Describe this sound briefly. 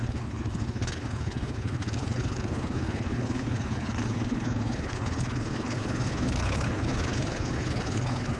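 ATV engine running at a steady, moderate throttle while riding a rough dirt trail, its pitch wavering a little with the throttle. A few short, sharp knocks come through it from the machine jolting over bumps.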